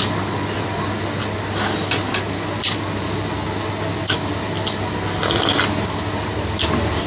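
Close-up eating sounds: chewing with scattered short wet mouth clicks and smacks, and a slurp about five and a half seconds in as tamarind sour soup is sipped from a bowl.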